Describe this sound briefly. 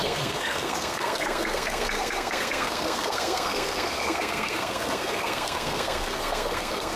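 Steady, even hiss of background noise, with a few faint high chirps and short runs of quick ticks now and then.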